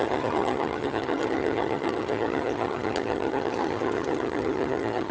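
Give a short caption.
Large-scale garden model train rolling along outdoor track: a steady rolling noise of metal wheels running on the rails.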